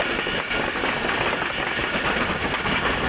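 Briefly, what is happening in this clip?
A Pakistan Railways Khyber Mail passenger train heard from aboard its coaches while running: a continuous rumble of wheels on the rails, steady rushing noise and a rapid clatter of clicks, with no letup.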